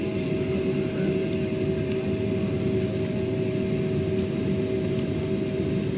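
Cabin noise inside a Boeing 767-400ER taxiing: a steady rumble from the jet engines at idle with a constant hum.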